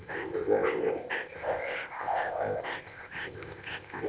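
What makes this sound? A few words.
dog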